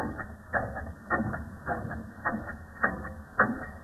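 Small Ernst Plank Tripod model steam engine (a replica) running slowly and evenly. It makes a quiet, regular double tick, about two pairs of clicks a second.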